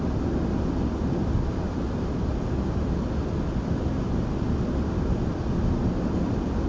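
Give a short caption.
Steady low rumble of a car in motion heard from inside the cabin: tyre, road and engine noise at a constant level, with no distinct events.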